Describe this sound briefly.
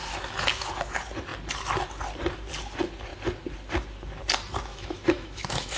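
Packed shaved ice being bitten and chewed: a continual run of crisp crunches and crackles.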